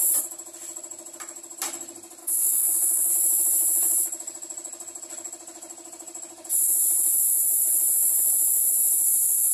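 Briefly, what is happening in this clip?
Spray gun hissing in spells as its trigger is pulled and released, spraying varnish onto wooden furniture.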